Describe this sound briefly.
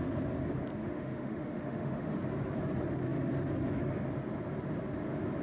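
Hauslane UC-PS18-30 under-cabinet range hood's twin blower fans running, a steady airy whoosh with a low hum, strong enough to hold a paper towel against the grate. The owner doubts it is moving anywhere near its rated 500 CFM, going by its low power draw.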